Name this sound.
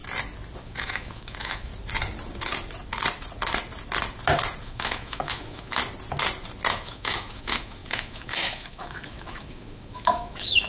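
scissors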